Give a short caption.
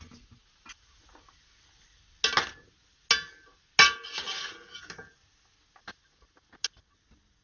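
Vegetables sizzling in an aluminium pot over high heat.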